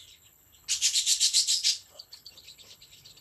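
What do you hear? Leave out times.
Yellow lovebirds calling.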